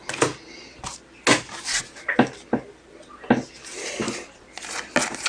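Trading cards being handled on a table: scattered faint taps and clicks of cards and card stacks being set down and shuffled, with a soft rub of card on card a little past the middle.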